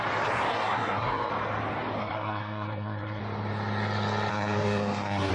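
Road vehicle noise: a steady engine hum, with a broad rush of passing traffic that swells about half a second in and again near the end.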